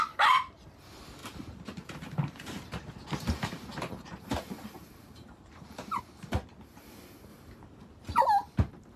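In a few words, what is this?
dog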